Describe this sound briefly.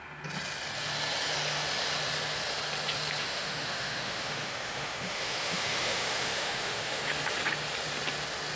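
Seasoned steaks sizzling on the hot grate of a charcoal grill.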